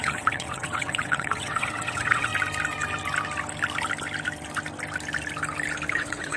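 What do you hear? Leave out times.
Water trickling and splashing steadily into a fish tank from a spout, over a steady low hum.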